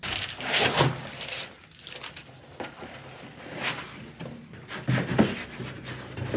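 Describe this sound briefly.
Granular cat litter shifted and scraped inside a plastic litter box as it is emptied for a full change, a gritty rustling with louder scrapes and knocks against the plastic tub.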